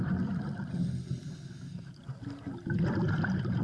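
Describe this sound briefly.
A scuba diver breathing underwater through a regulator, a regular cycle of about seven breaths: a hiss on each inhale.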